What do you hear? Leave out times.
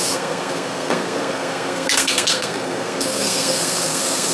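Aerosol spray paint can spraying in two long hissing spells, the first broken by short pauses. A few quick sharp clicks come shortly before each spell.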